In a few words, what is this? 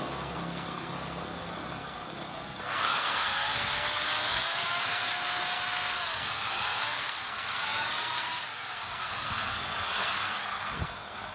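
power drill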